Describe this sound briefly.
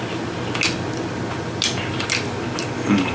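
Close-up chewing and biting of saucy barbecue pork ribs, with many sharp, irregular wet mouth clicks and smacks.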